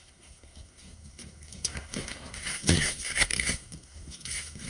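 Dry forest-floor litter and soil rustling and crackling as it is disturbed. It is faint at first, then a run of irregular scratches and crunches from about one and a half seconds in.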